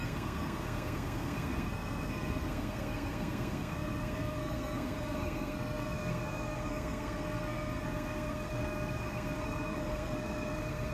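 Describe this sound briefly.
Helicopter in flight heard on board: steady engine and rotor noise with a high whine that holds an even pitch throughout.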